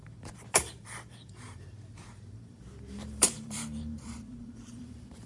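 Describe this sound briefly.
Angry kitten growling.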